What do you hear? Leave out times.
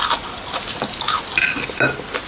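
Biting into and chewing crispy-coated homemade fried chicken, the coating crunching and crackling irregularly.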